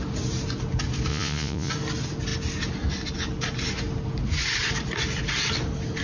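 Cardboard packaging and the paper wrap of a UV sterilizer bulb being handled and slid apart: soft rubbing and rustling of paper on cardboard, with a louder scrape about four seconds in.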